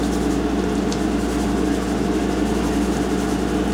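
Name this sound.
spice shaker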